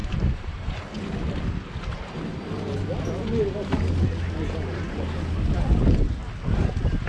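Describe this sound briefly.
Wind buffeting the microphone, with voices of passers-by in the background.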